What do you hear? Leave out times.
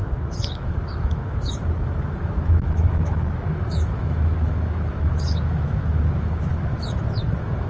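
Wild birds chirping.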